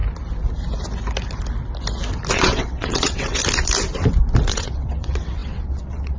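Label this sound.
slime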